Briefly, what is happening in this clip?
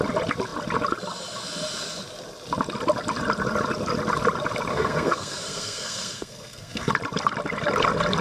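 Scuba diver breathing through a regulator underwater.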